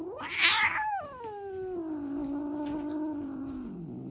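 Scottish Fold cat giving a harsh rising cry, then one long yowl that drops in pitch and is held low for about three seconds: an angry protest at being restrained for a claw trim.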